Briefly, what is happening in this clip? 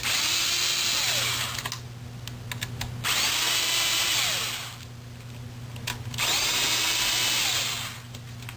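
Power drill fitted with a hollow security Torx bit, backing out the four screws that hold the router's case.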